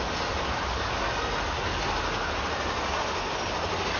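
Big Thunder Mountain Railroad mine-train roller coaster running along its track, heard from on board: a steady, loud noise with a strong low rumble.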